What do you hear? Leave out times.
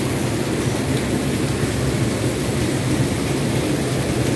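Märklin H0 model BR 23 steam locomotive running along the track with a train of wagons: a steady whir and rolling rattle of motor and wheels on the rails.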